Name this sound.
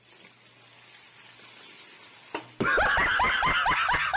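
laughter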